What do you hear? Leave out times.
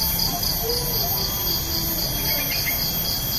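Insects trilling.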